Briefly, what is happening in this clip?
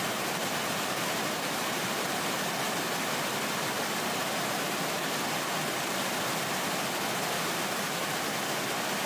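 White water rushing down a rocky stepped cascade, a loud steady rush.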